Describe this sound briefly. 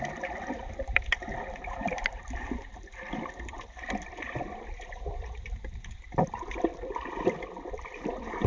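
Water sloshing and gurgling heard underwater, muffled, over a steady low rumble, with occasional faint clicks.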